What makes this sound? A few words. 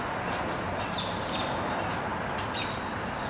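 bird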